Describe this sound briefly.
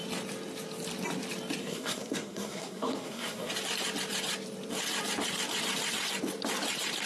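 A few sharp knocks and clinks of utensils against a steel mixing bowl as ingredients go in.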